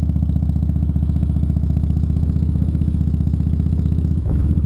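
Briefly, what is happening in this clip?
Gilroy-built Indian motorcycle's V-twin engine running at a steady cruise, a low, even engine drone heard from on the bike.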